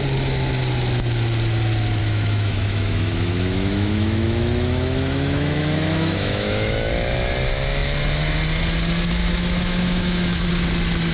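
Motorcycle engine running at road speed over a steady rush of wind noise. Its pitch climbs for a few seconds under acceleration, drops back about six and a half seconds in, then holds steady.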